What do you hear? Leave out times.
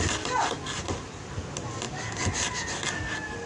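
Kitchen knife slicing bird's eye chillies (siling labuyo) on a cutting board: irregular sharp taps of the blade against the board.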